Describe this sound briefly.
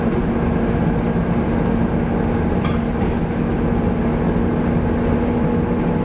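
Volvo B7TL double-decker bus heard from inside while under way: the diesel engine, drivetrain and loud cooling fan make a steady low rumble with a constant hum.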